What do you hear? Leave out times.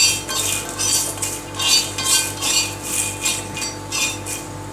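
A utensil scraping unpeeled garlic cloves across a hot iron tawa, stirring them so they dry-roast evenly.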